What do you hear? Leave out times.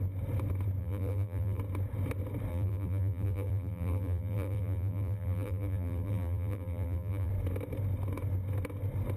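Steady low rumble of a moving bicycle picked up by a seat-post-mounted GoPro Hero 2: wind on the camera housing and road vibration through the mount.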